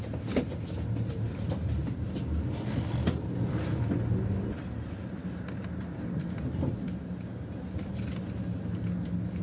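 Steady engine and road rumble heard from inside a moving vehicle, with a few small rattles.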